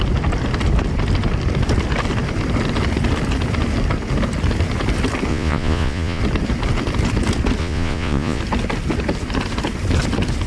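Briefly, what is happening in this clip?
Mountain bike ridden along a dirt trail: wind rumble on the microphone over tyre noise, with frequent small clacks and rattles from the bike.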